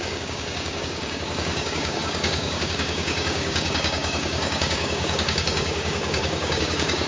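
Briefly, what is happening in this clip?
Log sawmill running steadily: an engine drone with a fast, even pulse under a high hiss from the saw.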